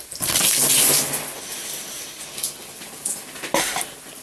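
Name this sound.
water splash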